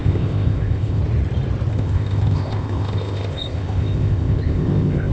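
Steady low rumble of a motorcycle riding through city traffic: the bike's running noise mixed with wind on the microphone.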